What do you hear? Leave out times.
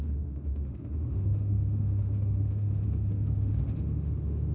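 Scania DC13 inline six-cylinder diesel of a Scania K400 coach, heard from inside the coach while driving: a loud, low drone whose note rises and falls.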